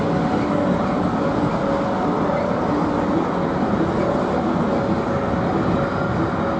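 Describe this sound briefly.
Intermodal freight train of swap-body and container wagons rolling past at speed: a steady, dense rumble of wheels on rail. Thin whining tones come and go over it.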